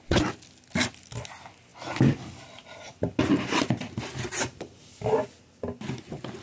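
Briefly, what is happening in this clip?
Packaging being torn open and handled.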